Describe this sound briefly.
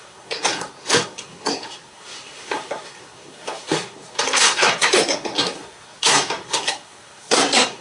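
Steel hand tools clanking and clinking as they are put away in a metal rolling tool chest, with its drawers opening and shutting. The clanks come in irregular clusters, some ringing briefly, with a couple of quiet pauses between.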